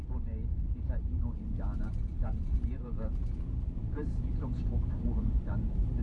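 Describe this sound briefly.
Steady low rumble of a moving coach bus, heard from inside the cabin through a phone's microphone, with a voice speaking in short snatches over it.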